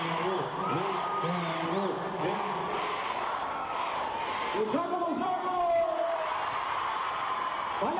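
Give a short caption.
A man speaking into a microphone over a PA, with a crowd's noise and occasional shouts behind him.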